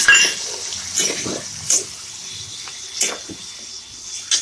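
A metal spatula knocking and scraping against a frying pan as potato cubes are stirred in a little liquid. There are about five sharp clacks, the loudest near the start, over a steady sizzle from the pan.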